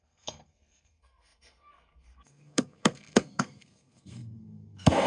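Knocks from handling lead sheet and tools on a wooden workbench: one soft knock early, then four quick sharp knocks in a row about three seconds in, a short low rumble, and a loud hit near the end that starts a harsh, steady noise.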